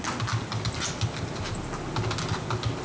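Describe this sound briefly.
Computer keyboard typing: irregular bursts of quick keystrokes separated by short pauses.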